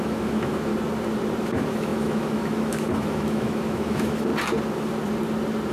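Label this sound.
camera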